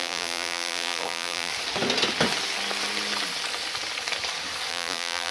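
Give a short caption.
Beef frying in hot oil in a pan.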